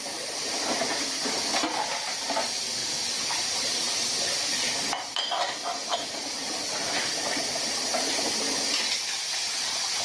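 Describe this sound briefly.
Ceramic bowls and plates clinking and clattering against each other as they are hand-washed in a sink, over the steady rush of running tap water.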